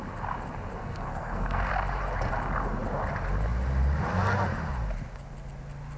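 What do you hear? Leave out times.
Short-wheelbase Suzuki Escudo SUV driving through snow, its engine revving up and down under load while the tyres churn the snow.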